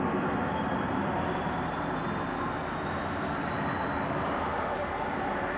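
Loud, steady jet aircraft noise, with a faint high whine that slowly rises in pitch.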